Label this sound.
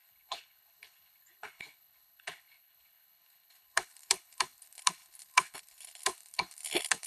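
wooden stick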